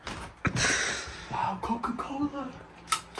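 Low, indistinct voices and breathy hissing, broken by a sharp click about half a second in and two more clicks near the end.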